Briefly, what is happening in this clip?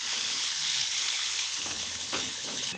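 Grated coconut sizzling in caramelised sugar in a metal pan as it is stirred with a spoon.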